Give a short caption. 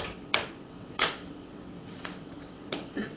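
A baby eating in a high chair.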